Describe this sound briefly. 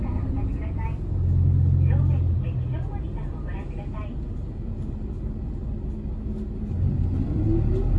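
Small route bus's engine and road rumble heard from inside the cabin of the moving bus.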